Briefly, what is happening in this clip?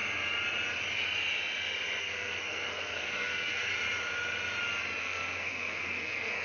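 Electric rotary car polisher with a wool pad whining as it spins up.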